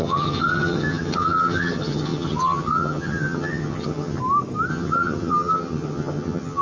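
A person whistling a casual tune in short, upward-sliding notes, in loose phrases of three to five notes with brief gaps between them, over a faint steady background hiss.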